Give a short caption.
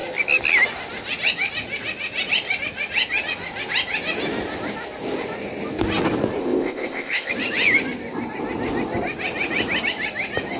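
Steady high-pitched insect chorus, crickets or the like, with a few short bird chirps now and then.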